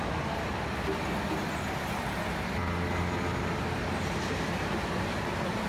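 Go-karts running on an indoor kart track: a steady mechanical din with a low hum that grows stronger about two and a half seconds in.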